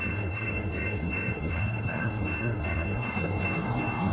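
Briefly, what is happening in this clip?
Railroad grade-crossing warning bell ringing in a steady, even rhythm as the crossing signals are active.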